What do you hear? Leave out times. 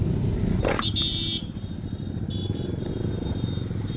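A line of motorcycles riding past, engines running and revving.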